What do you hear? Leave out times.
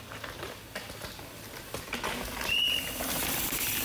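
Downhill mountain bike passing on a rough, rocky trail: tyres crunching and the bike rattling over rocks, with irregular knocks.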